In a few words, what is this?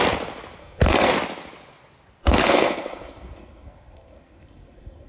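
gunshot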